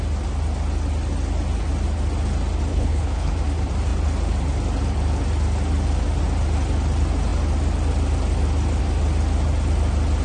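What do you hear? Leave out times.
Freshly built 1914cc VW air-cooled flat-four with dual Weber 44 IDF carburetors and a stainless A1 Sidewinder exhaust, running on an engine stand.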